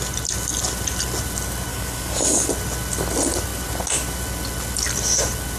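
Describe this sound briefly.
Close-up mouth sounds of eating instant noodles: wet chewing and lip smacks in scattered sharp clicks.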